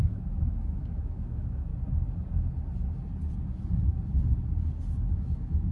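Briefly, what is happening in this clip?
Steady low rumble of road and engine noise inside the cabin of a 2020 Toyota Corolla being driven.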